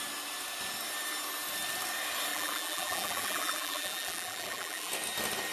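Electric hand mixer running steadily, its wire beaters whipping eggs and sugar into a pale, foamy batter: a constant motor whine with a thin high tone.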